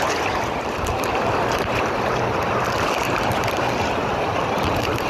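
Water churning and rushing around a camera plunged into a water slide's splash pool: a steady, muffled wash that drops away just before the end.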